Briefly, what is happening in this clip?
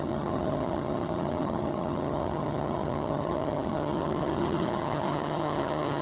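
Cat 308E2 mini excavator digging: the diesel engine runs steadily under load and the hydraulics whine, the pitch shifting as the arm works.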